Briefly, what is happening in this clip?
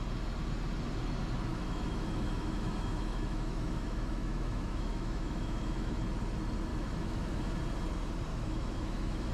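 Airbus H130 helicopter in level flight, heard from inside the cabin: a loud, steady rumble from rotor and engine with a faint constant whine above it.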